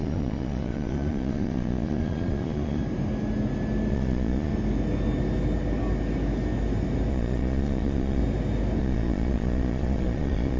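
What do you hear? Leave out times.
Cabin noise inside an Airbus A321 airliner on its descent to land: a steady drone of jet engines and airflow.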